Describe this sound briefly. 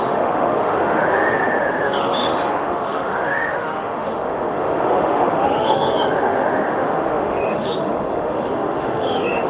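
Wind blowing steadily with small birds chirping over it, short high chirps scattered throughout, and a faint whistle rising and falling now and then.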